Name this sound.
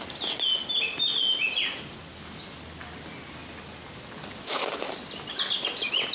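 bird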